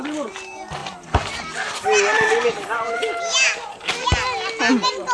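Children's voices talking and calling out, some raised high in the middle, with a few sharp knocks in between.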